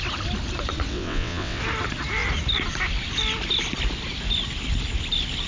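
Birds calling in the open air, with a short high falling chirp repeated every half second or so from about two and a half seconds in, over a low rumble. A few sharp knocks of a wooden rolling pin against the board, the loudest near the end.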